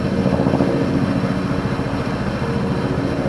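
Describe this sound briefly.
Helicopter circling overhead: a steady drone of engine and rotor that grows louder and fades several times as it moves around.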